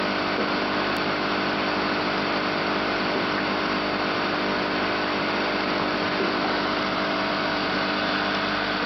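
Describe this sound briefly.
Steady electrical hum made of several fixed tones.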